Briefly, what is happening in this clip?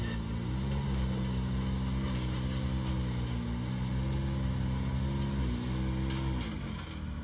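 Can-Am Maverick X3 Max side-by-side's turbocharged three-cylinder engine at low revs, pulling the machine up a loading ramp into a trailer.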